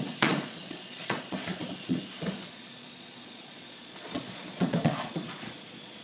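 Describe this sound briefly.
Scattered clicks and taps of a puppy's claws on a tile floor during play, coming in short clusters, over a steady low hiss.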